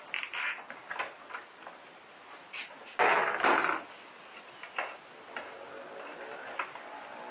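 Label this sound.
ratchet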